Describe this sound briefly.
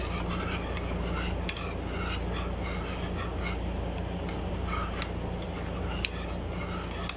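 Wire whisk scraping around a pan of thickening cornstarch pudding, a faint rhythmic rasp. A few sharp clicks come in the later part.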